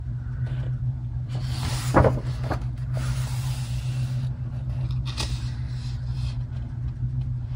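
Paper rustling as a page of a large softcover coloring book is turned, with a sharp crinkle about two seconds in, followed by softer brushing as a hand smooths the pages flat. A faint steady low hum runs underneath.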